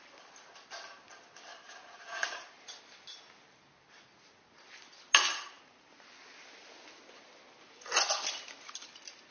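Bunch of house keys jingling and clinking in a Labrador puppy's mouth as it carries and chews them on paving. There is a single sharp clatter about five seconds in and a burst of jangling near the end.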